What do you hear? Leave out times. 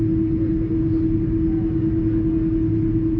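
Airbus A330-200 cabin noise: the jet engines and airflow make a steady drone with a constant hum-like tone running through it, unchanging in level.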